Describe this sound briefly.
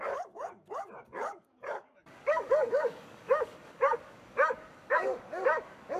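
Boar-hunting dog baying at a wild boar.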